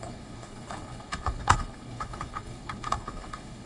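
Typing on a computer keyboard: a quick, irregular run of a dozen or so keystrokes as a short entry is typed in.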